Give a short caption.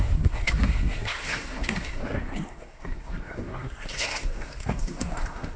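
Wind buffeting the microphone over water splashing against a small boat's hull on the open sea, with a few brief knocks.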